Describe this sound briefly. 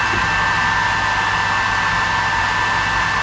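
Steady fan hiss from a TwoTrees TS2 diode laser engraver standing by during an autofocus macro, with a faint, even high whine.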